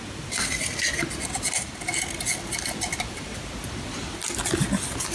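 Folded paper slips rustling and crinkling as one is picked out of a pot and unfolded, in faint scattered crackles with a louder crinkle about four and a half seconds in.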